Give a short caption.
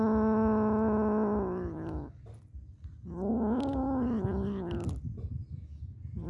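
Kitten growling and yowling in long, drawn-out moans, about nine in a row, some rising and falling in pitch. It is guarding the prey it is eating.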